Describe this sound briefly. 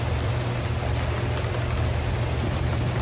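Steady rain falling.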